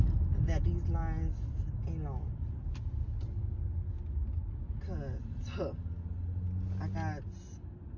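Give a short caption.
Car cabin noise while driving.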